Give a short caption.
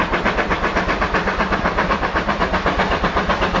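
GWR 5101 class 2-6-2 tank engine no. 4160 climbing with a passenger train, its steam exhaust beating rhythmically and growing louder as it approaches.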